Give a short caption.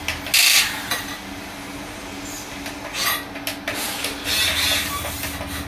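Electric motors and gearboxes of an RC excavator running as its boom and bucket work in sand.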